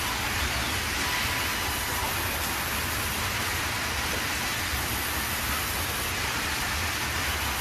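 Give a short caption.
Sawmill band saw running and cutting timber, a steady machinery drone with no break.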